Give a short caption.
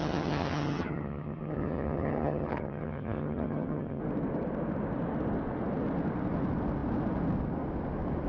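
Loud, steady rush of whitewater rapids around a kayak.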